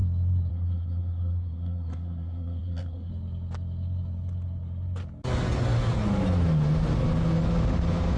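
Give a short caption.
A pickup truck's engine runs as it drives along a dirt road.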